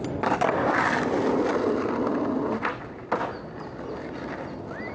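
Skateboard on concrete: two sharp clacks of the board about half a second in, then the wheels rolling, then two more sharp clacks of the board hitting the ground about three seconds in.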